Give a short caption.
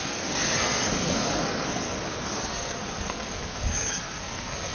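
Small waves breaking and washing up a sandy beach in a steady surf noise.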